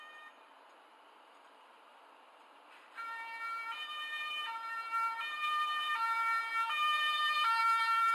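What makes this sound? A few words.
police siren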